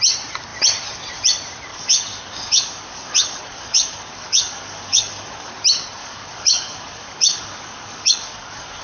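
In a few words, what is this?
noisy miner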